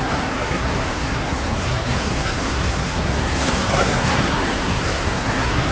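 Ocean surf breaking on a shoreline: a steady wash of noise that swells around the middle as a wave breaks, then eases back.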